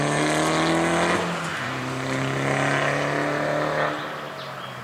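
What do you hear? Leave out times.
Rally car engine at high revs on a stage: the revs fall as it slows.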